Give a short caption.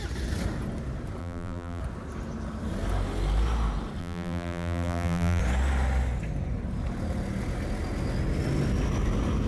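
Street traffic.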